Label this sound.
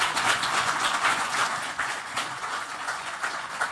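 applause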